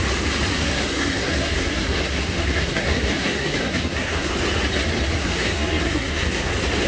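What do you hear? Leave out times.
Norfolk Southern freight train passing close by.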